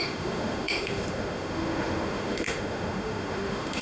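Metal spoon clinking against a glass dessert bowl four times as peach cobbler is spooned into it. The first clink is the loudest and rings briefly.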